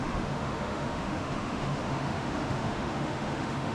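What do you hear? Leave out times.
Small mountain stream rushing close by as a steady hiss.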